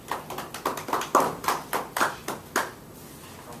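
A small audience clapping briefly: a couple of seconds of distinct, uneven claps that die away, followed by a woman starting to speak.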